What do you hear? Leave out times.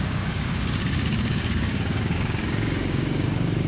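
Motor vehicle engine running steadily.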